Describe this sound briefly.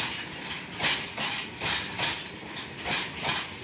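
Indian Railways goods train of open-top freight wagons rolling past at close range: a steady rumble with a regular clickety-clack as each wagon's wheels pass over the rail joints.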